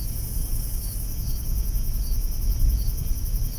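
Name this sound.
crickets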